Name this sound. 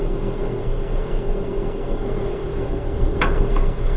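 scraping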